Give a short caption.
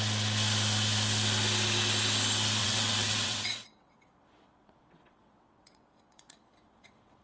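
Belt grinder running, its abrasive belt grinding a forged steel nutcracker arm.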